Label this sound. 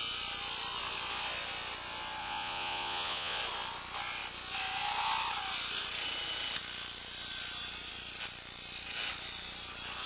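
belt sander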